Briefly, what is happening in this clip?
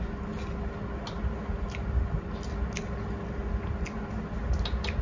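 Close-up eating sounds: wet squishing of rice and dal being mixed and squeezed by hand on steel plates, with chewing and scattered sharp, wet mouth clicks.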